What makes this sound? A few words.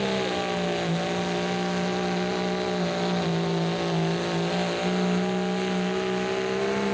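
diesel truck engine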